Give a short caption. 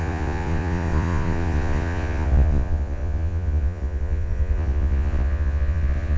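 Honda Verza motorcycle's single-cylinder engine running steadily as the bike is ridden at low speed.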